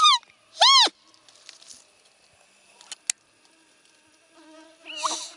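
High, squeaky roe deer fiep calls, the contact squeak of the rutting season that draws a roe buck. There are two loud peeps close together near the start, each rising then falling in pitch, and a weaker one near the end, with a single sharp click in between.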